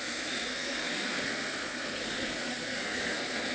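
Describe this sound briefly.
Eurocopter EC135 helicopter running on the ground with its turbines and rotors turning: a steady, loud engine and rotor noise.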